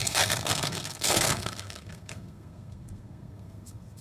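A foil trading-card pack wrapper torn open and crinkled by hand, with a loud rip about a second in; the crackling stops after about two seconds, leaving a few faint ticks.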